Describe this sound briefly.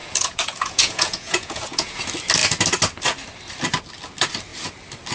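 Irregular plastic clicks, knocks and rattles as the front handguard of a CYMA G36C airsoft rifle is worked back into place over the battery.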